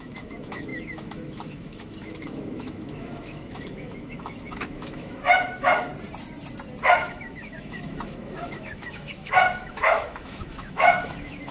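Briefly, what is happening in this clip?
Silkie chickens clucking.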